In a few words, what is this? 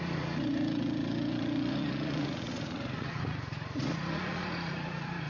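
motorcycle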